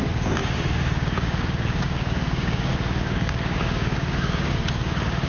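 A steady, low rumble of outdoor noise on a phone's microphone, with a few faint clicks.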